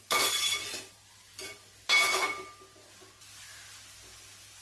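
Metal slotted spoon scraping and clinking against a steel pan while stirring fruit and vermicelli in ghee. Two loud ringing scrapes come about a third of a second in and about two seconds in, with a smaller knock between; the rest is quiet.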